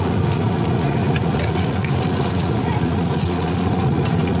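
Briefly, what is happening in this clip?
Chicken pakodi deep-frying in hot oil in an iron kadai, sizzling as a slotted ladle stirs and lifts the pieces, over a steady low engine hum.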